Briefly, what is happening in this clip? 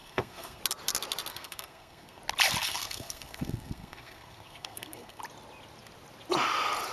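Water splashing and sloshing as a large muskie thrashes beside the boat while being landed by hand. A couple of sharp knocks come early.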